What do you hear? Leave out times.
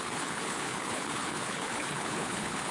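Heavy storm rain falling steadily, with a stream of runoff pouring off the edge of an awning and splashing onto the ground.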